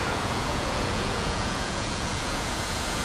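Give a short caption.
City street traffic dominated by a heavy vehicle's engine running steadily close by.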